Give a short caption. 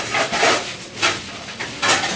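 Kitchen knife chopping sea squirts on a plastic cutting board: a string of sharp, irregular knocks of the blade striking the board.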